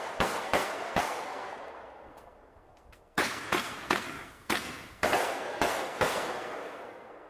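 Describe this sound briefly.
A 500-gram multi-shot fireworks cake firing in volleys.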